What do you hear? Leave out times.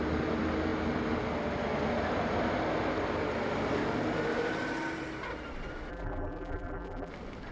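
Diesel engines of silage machinery running with tyre noise.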